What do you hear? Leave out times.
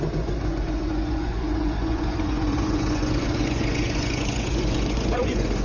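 Tractor-powered groundnut thresher running steadily.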